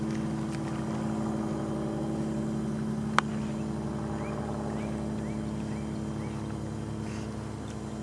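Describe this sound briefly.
A motor running steadily: a low hum of several steady tones that softens a little over time.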